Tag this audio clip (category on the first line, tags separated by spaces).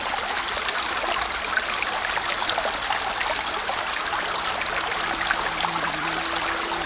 Sound effects > Natural elements and explosions
natural river flowing